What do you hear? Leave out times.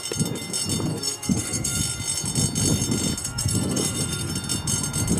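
Eurofighter Typhoon's twin EJ200 turbofans running on the runway, lined up for takeoff: a loud, uneven low rumble with faint steady high-pitched whine tones above it.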